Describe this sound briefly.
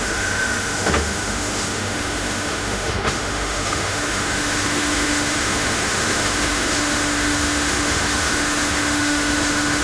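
Hanwha XP12S CNC Swiss-type lathe running, with a steady hiss of coolant spraying and a mechanical hum.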